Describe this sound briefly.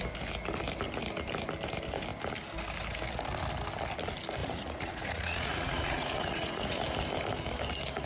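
Electric hand mixer running steadily, its beaters creaming butter and sugar in a plastic bowl.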